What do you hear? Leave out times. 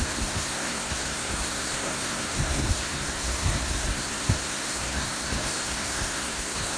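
Waterfall spilling in thin streams down a rock face into a shallow pool, a steady rush of falling and splashing water, with gusts of wind buffeting the microphone.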